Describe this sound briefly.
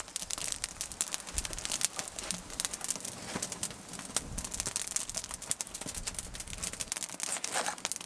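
Campfire of dry twigs and kindling crackling and popping.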